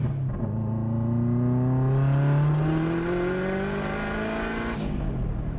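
Turbocharged engine of an all-wheel-drive Miata accelerating hard, heard from inside the cabin. The pitch drops at a gear change just at the start, climbs steadily for about five seconds, then falls as the driver lets off.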